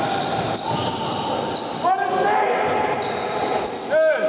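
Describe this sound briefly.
Basketball bounced on a wooden sports-hall floor during live play, with sneakers squeaking and players calling out, all echoing in the large hall.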